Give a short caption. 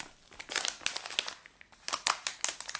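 Clear plastic packaging bags crinkling and rustling in irregular bursts as a boxed sound card and its plastic-wrapped cable are unpacked by hand, with small clicks and taps in between.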